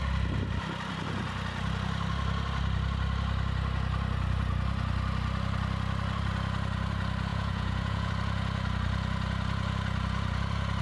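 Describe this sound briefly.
Triumph Speed Triple 1050's inline three-cylinder engine idling steadily through an Arrow aftermarket exhaust.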